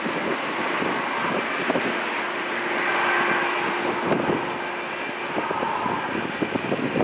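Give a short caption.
Airbus A330-300 jet engines running steadily at low taxi thrust: an even roar with a thin high whine.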